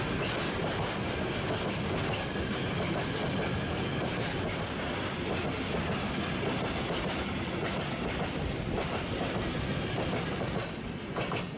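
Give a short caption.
A freight train of hopper wagons rolling past at close range: a steady rumble with wheels clattering over rail joints.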